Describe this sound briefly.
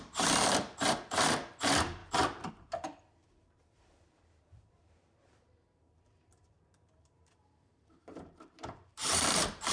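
Milwaukee cordless drill-driver driving long screws into cabinet and wall blocking.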